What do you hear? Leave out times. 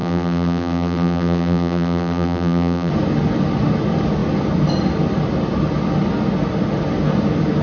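Steady low hum with an even rush of noise in a kitchen at a lit gas stove, where a lidded pan of curry is cooking.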